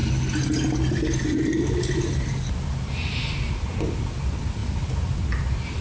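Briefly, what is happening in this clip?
Engine coolant trickling faintly through a metal funnel into a quad's radiator filler neck.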